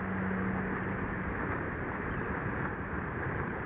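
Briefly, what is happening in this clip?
Steady rushing wind noise on the microphone at the water's edge.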